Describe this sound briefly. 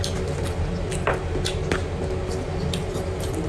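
Eating sounds: a metal spoon clicking and scraping in a plastic takeaway box, with chewing. A few sharper clinks stand out over a steady low hum.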